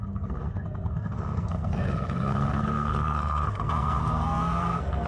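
Yamaha PW80 two-stroke youth dirt bike riding up and past, its high buzzing engine growing louder over the first few seconds and dropping slightly in pitch as it goes by.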